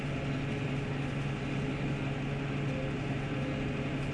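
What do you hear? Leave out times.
New Holland tractor's diesel engine running steadily at a constant pitch while pushing a front snowplough through snow.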